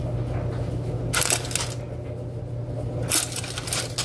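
Crisp cooked bacon strips crackling as they are handled and laid onto a plate, in two short bursts, about one and a half seconds in and again near the end, over a steady low hum.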